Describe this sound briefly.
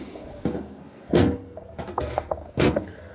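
Footsteps on a boat dock's decking: a run of irregular hollow knocks and thuds.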